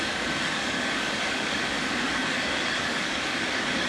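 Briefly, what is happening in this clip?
Boeing 777 jet engines running at idle just after engine start: a steady roar with a thin high turbine whine.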